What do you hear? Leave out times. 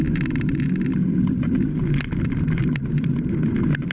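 Bicycle ridden fast down a rough dirt trail, heard from a mounted action camera: steady rumble of wind and tyre noise, with many quick rattles and knocks from the bike and mount over bumps.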